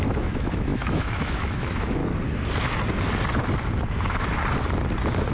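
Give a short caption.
Loud, steady wind rush buffeting a helmet or body camera's microphone on a mountain bike descending a trail, with brief louder swells now and then.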